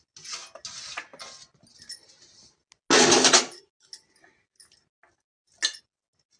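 Handling noises on a steel plate as boiled noodles are spread out: a soft rustle, a louder scraping clatter about two and a half seconds in, then a few light metal clicks and a dull thump near the end.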